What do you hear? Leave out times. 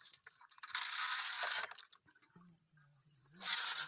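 Water and a catch of small malye fish poured from a steel bucket into a plastic basin: light clicks and splashes.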